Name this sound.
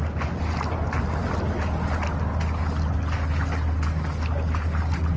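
footsteps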